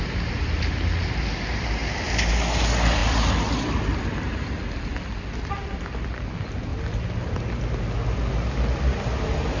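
Rainy street ambience: traffic going by on the wet road, one vehicle swelling past about two and a half seconds in, over a steady hiss of rain and a low wind rumble.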